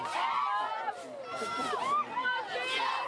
Muhlenberg College Hillel, West Chew Street, Allentown, PA, USA - Cheerleaders
Cheerleading at a game
14 November